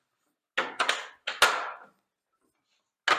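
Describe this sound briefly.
Hard plastic Milwaukee tool cases clattering as a case is set onto a stack.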